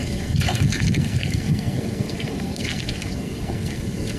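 Wet mud and water splashing and dripping from a person's hands while he stands in shallow flood water, with a cluster of splashes in the first two seconds and another around three seconds, over a steady low rumble.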